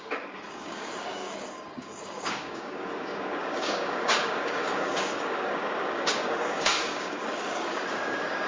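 Machinery noise of a robotic car-body assembly line: a steady din with about half a dozen sharp clicks and knocks from the robots and tooling, and a faint high whine that comes and goes.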